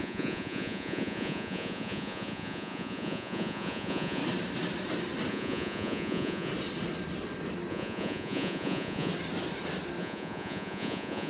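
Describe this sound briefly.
Freight cars of a long freight train rolling past, their steel wheels rumbling steadily on the rails.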